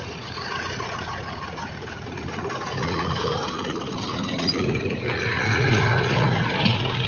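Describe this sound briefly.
Diesel farm tractor engines running under load while pulling trolleys full of mud, with a backhoe loader nearby.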